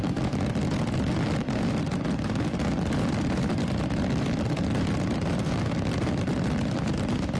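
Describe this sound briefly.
A massed barrage of rocket firecrackers (voladores) bursting over a hillside, so many at once that the bangs merge into one continuous, very loud din. It starts suddenly and holds at full loudness without a break.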